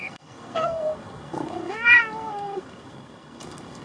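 Domestic cat meowing twice: a short meow about a second in, then a longer, louder meow that bends in pitch.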